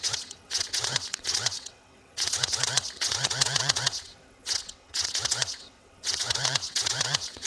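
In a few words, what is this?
book pages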